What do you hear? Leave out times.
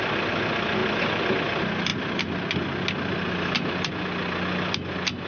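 Kioti tractor's diesel engine idling steadily.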